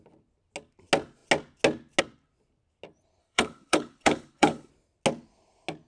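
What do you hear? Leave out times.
A mallet striking the plastic pool-step frame to knock the parts together.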